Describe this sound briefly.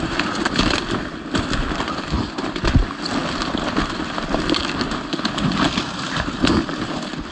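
Dry cattail stalks rustling and crackling as someone pushes through them on foot, with many small snaps and brushes that never stop.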